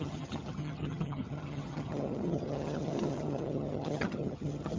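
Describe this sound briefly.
Wind rumbling on the microphone over choppy lake water.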